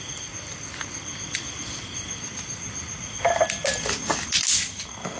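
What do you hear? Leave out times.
Thin plastic cups handled and set down on a hard tabletop.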